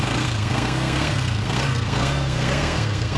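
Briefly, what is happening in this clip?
Honda 125 Special Edition motorcycle's single-cylinder four-stroke engine running steadily, heard up close.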